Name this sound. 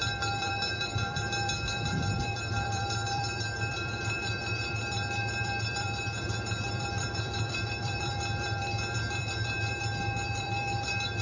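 diesel locomotive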